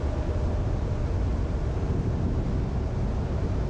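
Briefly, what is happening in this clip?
Yamaha inline-four motorcycle cruising at a steady speed, its engine hum mixed with heavy wind rushing over the camera microphone.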